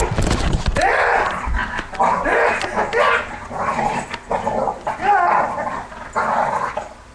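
English bulldog growling and barking in rough play, a string of short throaty vocal bursts coming every second or so. Low handling thuds in the first two seconds.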